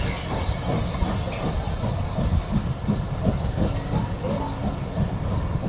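Steam train passing, the locomotive and its carriages running by, with a hiss of steam over a low, uneven rumble.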